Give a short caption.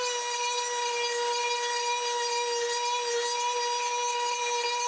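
High-speed electric power tool spinning up and running with a steady high whine as it cuts into wood, its pitch wavering slightly as it bites.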